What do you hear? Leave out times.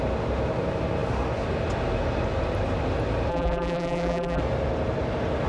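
Steady engine and road noise heard inside a semi truck's cab as the truck drives along.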